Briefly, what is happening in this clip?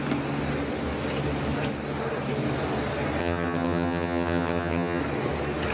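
Vacuum cleaner running steadily as its floor tool is worked over a tiled floor, with a low steady hum under the noise and a few light clicks.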